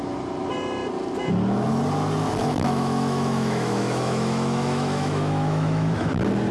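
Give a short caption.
V8 car engine heard from inside the cabin, running steadily.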